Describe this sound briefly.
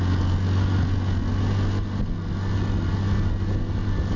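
Engine of the vehicle they are riding on, running at a steady pace with a loud low drone and road and wind noise.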